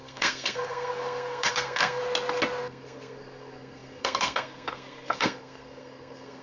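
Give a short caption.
Metal baking trays of meringue cookies knocking and clattering as they are handled and set down: about a dozen sharp knocks.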